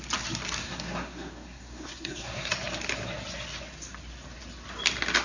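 Plastic seasoning bag crinkling as it is handled, with scattered light crackles and a cluster of sharper ones about five seconds in.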